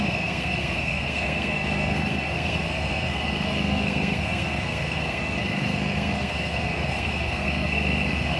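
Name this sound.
cat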